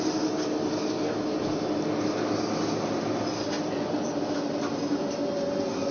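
Karosa B941E articulated city bus under way, heard from inside the passenger cabin: a steady engine and drivetrain drone with road noise, its pitch drifting a little.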